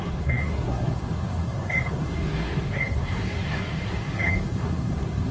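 HP Color LaserJet Pro MFP M177fw control panel giving short, high beeps as its touchscreen is tapped, four times at uneven intervals, over a steady low hum.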